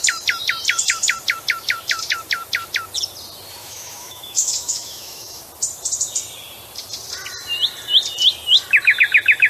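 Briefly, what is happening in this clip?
A songbird singing: high chirps broken by four long, rapid trills of evenly repeated notes.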